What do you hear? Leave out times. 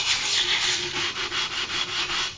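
A scrub brush scouring a wet cast iron pot in rapid back-and-forth strokes, in three long spells separated by short pauses.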